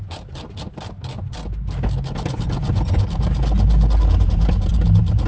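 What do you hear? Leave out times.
Rapid, evenly spaced clicking of a tool turning a subframe bushing bolt over a low hum, tightening the bolt to draw a new subframe bushing up into place.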